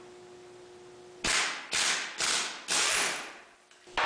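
Impact wrench hammering in four short rattling bursts about half a second apart, then a louder burst near the end, spinning loose the secondary clutch's centre nut on a Yamaha Big Bear 350 engine.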